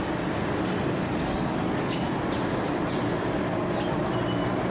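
Birds chirping with short, high, repeated calls over steady outdoor background noise.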